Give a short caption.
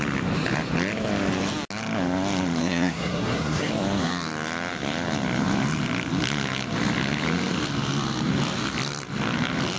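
Several motocross dirt bikes' engines revving hard, their pitch rising and falling as the riders accelerate and shift through the mud and up a hill.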